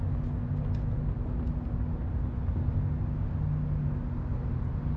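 Steady background noise of an outdoor tennis court: a low rumble with a constant low hum under it, and no distinct hits.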